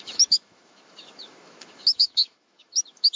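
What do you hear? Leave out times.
Small songbirds, American goldfinches among them, chirping and twittering close by in quick runs of short high calls, with occasional wing flutters.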